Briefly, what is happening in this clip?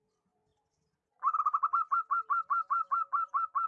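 Female zebra dove (perkutut) calling.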